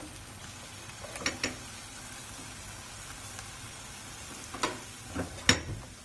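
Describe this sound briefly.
Diced tomatoes, onion and sweet peppers sizzling steadily in a pan while a spatula stirs them. A few sharp scrapes and knocks of the spatula against the pan come through.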